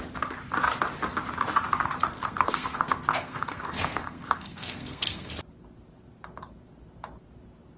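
A small poodle-type dog's claws clicking and pattering quickly on the floor as it runs about, with some rustling. About two-thirds of the way through this stops abruptly, and a few sparse laptop keyboard clicks follow.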